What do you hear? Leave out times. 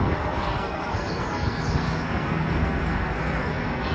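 Outdoor background noise with a low steady hum and a few faint, short, high bird chirps.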